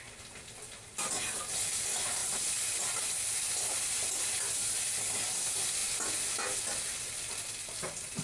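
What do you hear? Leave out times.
Food frying in a metal pot, a steady high sizzle, as it is stirred with a spatula.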